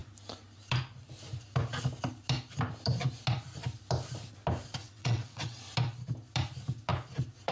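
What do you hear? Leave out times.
Wooden rolling pin rolling dough thin on a wooden board.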